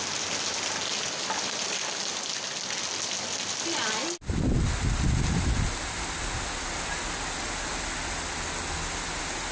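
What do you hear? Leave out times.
Heavy rain falling steadily on wet ground and running water: a continuous hiss.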